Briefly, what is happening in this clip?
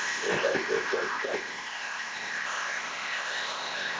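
Hair dryer running steadily, a hiss of blowing air with a faint high whine.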